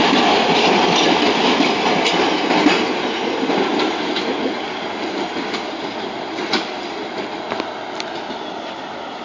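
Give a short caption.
R160 subway train pulling past.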